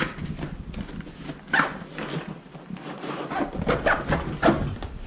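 A fabric tackle backpack being packed: scattered rustling and clicks, with plastic tackle boxes knocking against it a few times.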